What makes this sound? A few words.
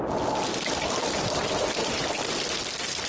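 rain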